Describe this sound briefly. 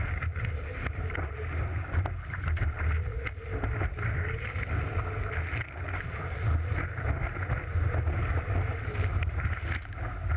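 Water rushing and splashing against a surfboard-mounted action camera, with wind buffeting the microphone as the board paddles into and rides a breaking wave.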